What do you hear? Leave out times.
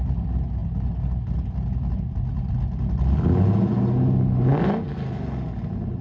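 Forged LS1 V8 in a 1986 Camaro IROC-Z, breathing through long-tube headers and a full 4-inch exhaust, idling and revved several times in quick blips that rise and fall.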